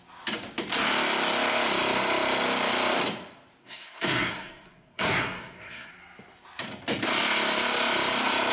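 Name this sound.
air tool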